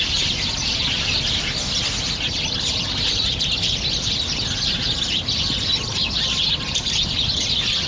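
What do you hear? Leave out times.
A dense, steady chorus of small birds chirping, with a few faint whistled notes mixed in.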